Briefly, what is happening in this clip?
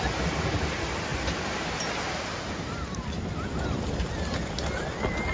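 Steady rushing noise of a waterfall.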